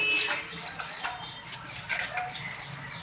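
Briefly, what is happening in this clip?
Aluminium foil crinkling and rustling as it is unwrapped by hand, in irregular crackles.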